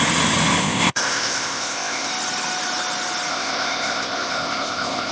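Bell 407GX helicopter's single turbine engine running on the ground with the rotor turning: a steady rushing noise with a faint thin whine. About a second in, the sound cuts abruptly to a quieter, thinner take of the same steady noise.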